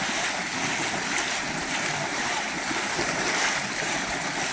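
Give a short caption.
Steady rush of water with a fine, continuous patter, as of rain and flowing floodwater.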